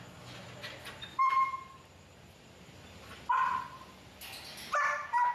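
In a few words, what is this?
puppy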